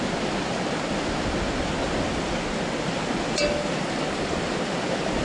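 Steady rush of a river flowing over a rocky bed, with a single short click about three seconds in.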